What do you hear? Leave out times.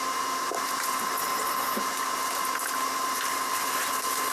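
Salted water heating in a frying pan on a gas hob: a steady hiss and hum with scattered small ticks.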